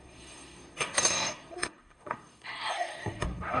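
A spoon clinking against a container about a second in, with a brief ringing, then a second lighter tap. Voices and laughter follow in the second half.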